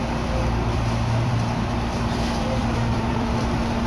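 Commuter electric train running, heard from inside the carriage: a steady rumble with a constant low hum.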